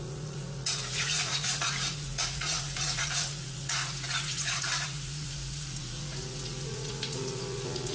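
Chopped garlic sizzling in hot oil in an iron kadai on high flame, with a metal slotted spatula stirring and scraping against the pan in quick strokes from about a second in until a little past halfway. A steady low hum runs underneath.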